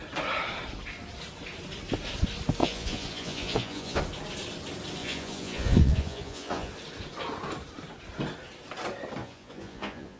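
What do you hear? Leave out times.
Scattered rustling, soft knocks and clicks of someone moving about a small room and handling a camera.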